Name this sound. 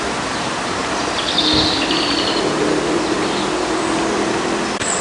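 bird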